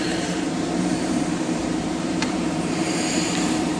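Steady low hum and room noise with one faint click a little past the middle.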